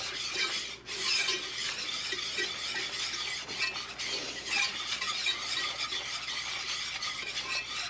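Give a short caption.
Metal wire whisk stirring and scraping a thick flour roux around a red skillet in quick, uneven strokes.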